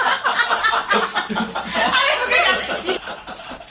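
A woman laughing hard in a fit of giggles that dies down about three seconds in.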